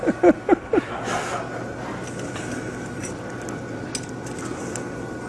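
Olive oil being poured from a bottle into a steel pail to fill the quench bath, with a few light metallic clinks over a steady low hum.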